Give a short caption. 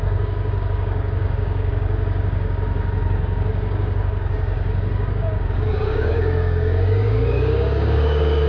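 1998 New Flyer C40LF transit bus's natural-gas engine idling steadily.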